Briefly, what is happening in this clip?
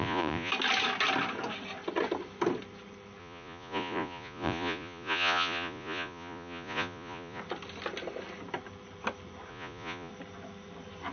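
Scattered clicks, knocks and light metallic rattles of the cables and metal parts of a Victor 16 mm sound film projector being handled and fitted into its case.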